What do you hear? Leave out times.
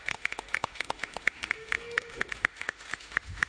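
Audience applauding with many separate, distinct claps.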